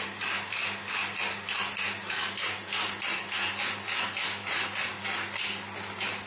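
Hand-twisted seasoning mill grinding salt or pepper in a steady rhythm, about three crunchy clicks a second.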